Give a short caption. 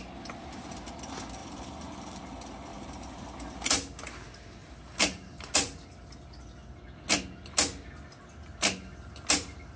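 Transport keys of a Technics 677 cassette deck clicking as they are pressed.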